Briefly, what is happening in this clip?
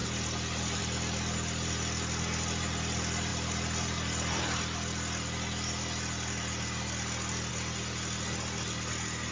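Steady vehicle engine drone with road and wind noise while riding along a highway. Other vehicles sweep past a few times.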